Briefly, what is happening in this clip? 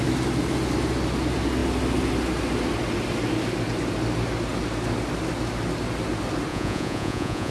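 Heavy downpour: a steady rush of rain falling and splashing, with water streaming and pouring off roofs and slopes.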